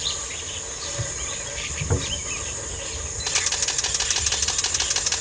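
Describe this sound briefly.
Steady high-pitched insect chorus in the background.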